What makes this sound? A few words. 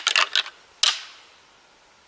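antlers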